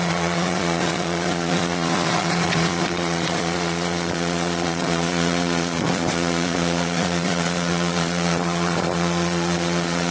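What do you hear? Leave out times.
15 hp outboard motor running steadily at one even pitch as the speedboat travels under way, with water rushing along the hull.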